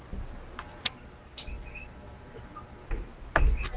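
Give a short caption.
Computer mouse clicking: a handful of faint, scattered clicks.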